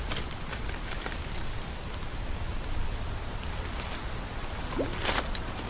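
A spinning rod and reel being cast, with a few small clicks and snaps from the reel, over a steady low rumble.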